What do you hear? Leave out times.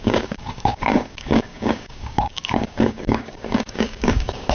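Chewing and biting of shortbread cookies coated in clay paste and cream.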